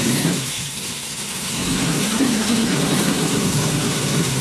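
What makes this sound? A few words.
car engine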